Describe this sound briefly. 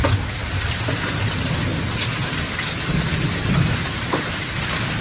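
Hailstorm: a steady hiss of rain with scattered sharp clicks of hailstones striking hard surfaces.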